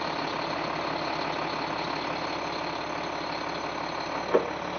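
A vehicle engine idling steadily, with a short sound about four and a half seconds in.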